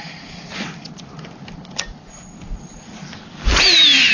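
A sharp click about two seconds in. Then, near the end, a cast with a baitcasting reel: a sudden whoosh, followed by the spool's whir falling steadily in pitch as it spins down.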